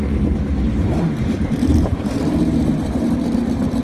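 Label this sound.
motorcycle engine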